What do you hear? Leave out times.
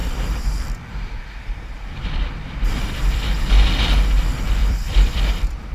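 Rapid clicking of a trials bicycle's freewheel hub as the bike coasts, over heavy wind rumble on the rider's camera microphone and tyre noise on the pavement.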